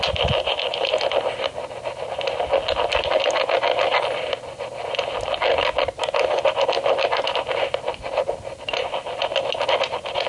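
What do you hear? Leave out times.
Lock pick scraping and ticking against rotor 1 inside an EVVA MCS magnetic lock, heard through an amplifier: a continuous scratchy rasp sprinkled with many small clicks as the rotor is worked toward its set position.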